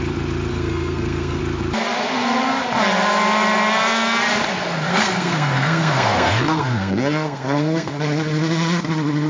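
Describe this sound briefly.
A rally car's engine idles steadily.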